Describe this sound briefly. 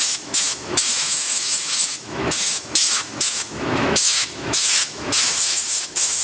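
Cordless drill boring out a steering knuckle's caliper bolt hole.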